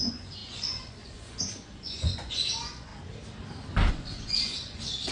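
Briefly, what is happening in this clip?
Small birds chirping in short, high calls throughout. They are punctuated by a few sharp household knocks.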